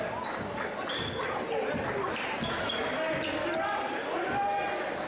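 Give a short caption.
A basketball being dribbled and bouncing on a hardwood gym floor during live play, with repeated thuds, over a continuous hubbub of crowd voices and shouts.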